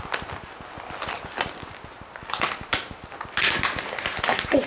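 Wrapping paper crinkling and rustling in irregular crackles as a present is unwrapped by hand, busiest a little past halfway.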